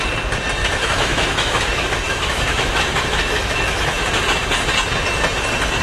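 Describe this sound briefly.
Loaded coal hopper cars of a long freight train rolling steadily past close by: a continuous clatter of wheels over the rails with rumbling from the cars. A thin, steady high-pitched whine sits over it.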